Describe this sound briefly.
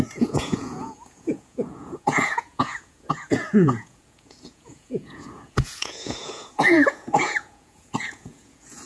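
People coughing in short bursts.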